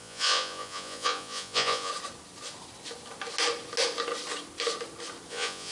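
Plastic PVC sink trap pieces clacking and knocking together as they are handled and fitted by hand: a run of sharp, uneven clicks, each with a short ring. The loudest comes about half a second in, with two more close together near the four-second mark.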